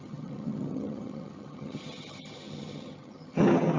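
Thunderstorm: a low rumble of thunder, then a loud thunderclap about three and a half seconds in.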